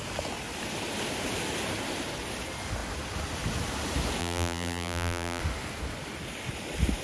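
Sea waves washing in close by, a steady rushing surf that swells and eases, with wind buffeting the microphone in low gusts, the strongest near the end.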